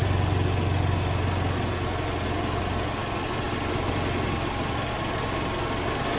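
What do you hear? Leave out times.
Nissan NV350 Caravan's QR20DE 2.0-litre four-cylinder petrol engine, heard through a Fujitsubo Authorize R muffler and a Genb Super Catalyzer sports catalytic converter. It idles steadily.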